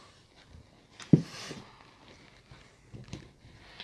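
A single sharp knock of a glass or bottle set down on the table about a second in, with faint handling clicks later.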